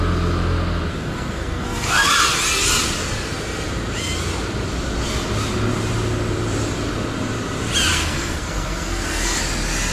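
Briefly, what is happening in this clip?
Motors and propellers of a GEPRC Cinelog35 FPV cinewhoop drone whining in flight, sweeping up and down in pitch a few times as the throttle changes, over a steady low rumble.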